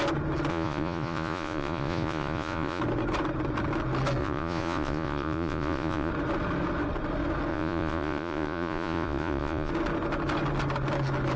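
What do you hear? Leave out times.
Junior banger race car's engine running hard, its revs rising and falling with the throttle, with frequent knocks and rattles over it.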